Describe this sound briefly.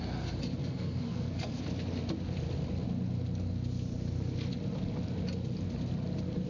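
Boat engine running steadily, a low even hum, under wind and sea noise, with scattered sharp ticks and splashes.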